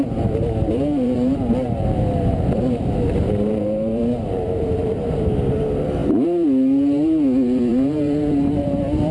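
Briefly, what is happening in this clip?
1989 Honda CR250R's 250cc two-stroke single-cylinder engine racing on a motocross track, its pitch rising and falling continually as the throttle is worked.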